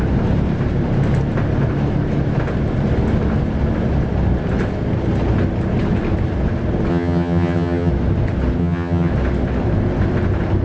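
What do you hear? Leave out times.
Scania K280UB bus with a 9.3-litre five-cylinder diesel, heard from inside the cabin while under way: a steady engine drone over road noise, with light body rattles.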